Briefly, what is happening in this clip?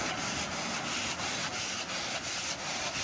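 FS Class 740 steam locomotive running light at low speed, hissing steam with a fast, even chuff.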